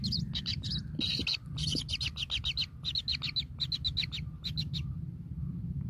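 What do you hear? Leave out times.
Kingfisher nestlings calling.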